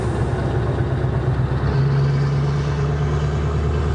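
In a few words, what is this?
truck engine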